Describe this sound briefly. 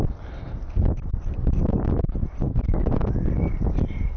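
Bicycle rattling and knocking as it rolls over a sidewalk of concrete paving stones, with a steady low rumble of wind on the microphone.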